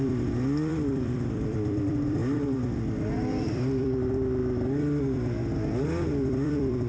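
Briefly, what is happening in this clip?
Turbocharged two-stroke snowmobile engine, close up, revving up and down in quick throttle blips as the sled works through deep powder.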